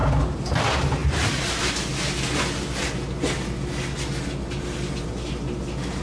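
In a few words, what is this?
kitchen utensils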